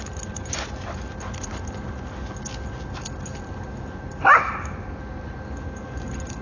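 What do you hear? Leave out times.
Goldendoodle puppy barking.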